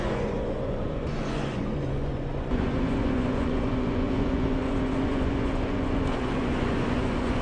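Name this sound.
motorcycle engine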